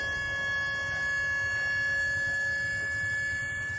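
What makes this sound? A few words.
boom lift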